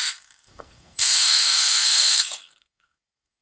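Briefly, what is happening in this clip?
Compressed air hissing from an air blow gun into a 3D-printed air turbine in three blasts.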